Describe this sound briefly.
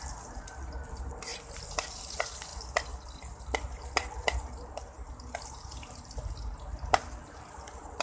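Rice frying in a wok.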